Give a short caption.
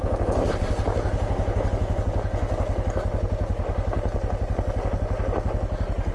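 Suzuki DR650's single-cylinder engine running at a steady, even, fast beat, with a couple of light knocks mixed in.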